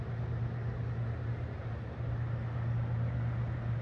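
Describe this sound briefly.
A boat's engine running at a steady speed: an even low drone with a hiss over it.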